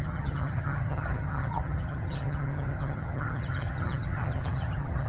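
Young chicks peeping in short, repeated chirps, with a steady low rumble underneath.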